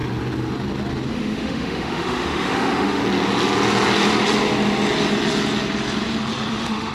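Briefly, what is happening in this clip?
The engines of a field of IMCA Hobby Stock race cars running as the pack circles a dirt oval, a steady drone.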